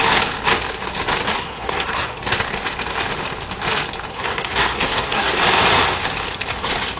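Dry egg noodles poured from a plastic bag into a steel pot: a dense clicking patter of noodles tumbling, with the bag crinkling, coming in a few spurts.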